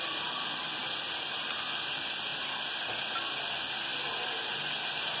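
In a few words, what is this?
background hiss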